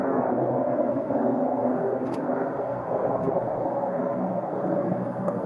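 A steady, loud droning rumble with several held humming tones running through it, which the recorder takes for one of the weird sounds filling the night sky.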